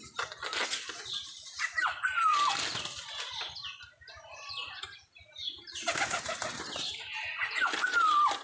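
Domestic pigeons flapping their wings in several short bursts. A bird gives a short falling call twice, about two seconds in and again near the end.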